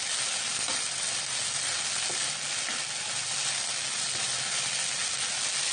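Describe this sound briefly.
Sabudana khichdi (soaked sago pearls with crushed peanuts and boiled potato cubes) sizzling steadily in a non-stick kadhai while a wooden spatula stirs it, with a couple of light taps of the spatula against the pan. This is the stir-cooking stage, letting the sago cook through.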